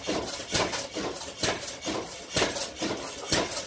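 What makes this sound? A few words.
stationary engine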